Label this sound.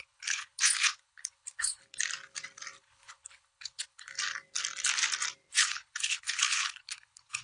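plastic sheet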